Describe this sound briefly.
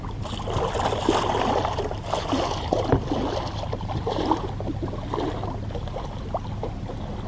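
Water splashing and lapping against a jon boat's hull as the boat moves, over a steady low hum from its Minn Kota electric trolling motor.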